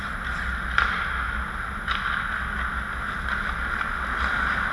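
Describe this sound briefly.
Hockey skate blades scraping and carving on rink ice, with a steady low rumble underneath.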